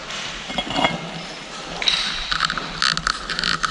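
Boots scuffing and shifting on loose rock rubble on a steep slope, with small scattered scrapes and clinks and a louder scrape about three seconds in.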